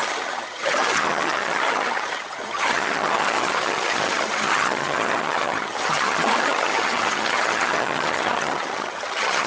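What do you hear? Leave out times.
Ocean waves washing in.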